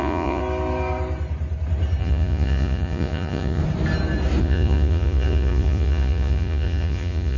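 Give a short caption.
Diesel locomotive of a passenger train approaching a grade crossing with a heavy low engine rumble, and its horn sounding the crossing signal: long, long, short, long.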